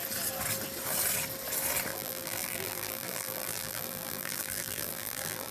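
Flow M2-1313b abrasive waterjet cutting through plate: the high-pressure water-and-garnet jet from the Paser ECL Plus head makes a loud, steady rushing hiss, with a thin steady tone underneath.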